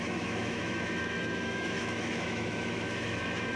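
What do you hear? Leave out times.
Skid steer's engine and a Baumalight MS560 fixed-tooth brush mulcher running while mulching brush.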